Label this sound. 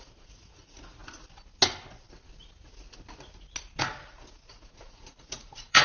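wrench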